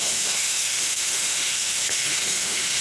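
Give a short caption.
Prawns and sliced onions frying in hot oil in an aluminium pot, with a steady sizzle, and a spatula scraping and clicking against the pot as they are stirred.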